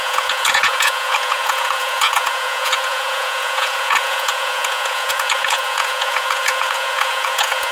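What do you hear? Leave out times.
Hand tools prying the old latch plate and its rivets off a Singer Featherweight sewing-machine case.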